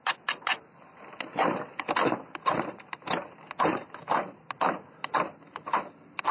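Ferrocerium fire steel being struck over and over, throwing sparks: a few quick sharp clicks at the start, then a steady run of short rasping scrapes about two a second. These are repeated strikes at lighting tinder that will not catch.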